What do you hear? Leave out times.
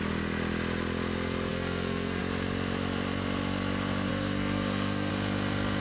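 KTM Duke 390's single-cylinder engine breathing through an Akrapovic Racing Line exhaust while riding.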